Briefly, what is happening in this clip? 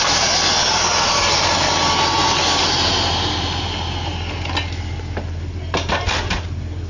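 Neato D7 robot vacuum's suction fan and brush running steadily with a thin whine while it is stuck shuffling in a corner.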